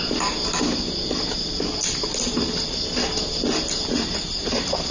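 Eating sounds: a metal spoon clicking against a ceramic bowl of instant noodles several times, with soft chewing in between. A steady high-pitched hum runs underneath.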